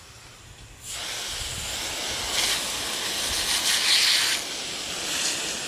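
Garden hose with an adjustable brass nozzle spraying water onto the ground: a steady hiss that starts about half a second in, growing stronger for a while midway.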